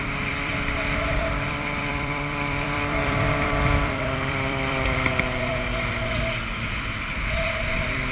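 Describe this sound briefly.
Wind rushing over the microphone with the steady drone of a circling Pitts aerobatic biplane's propeller engine.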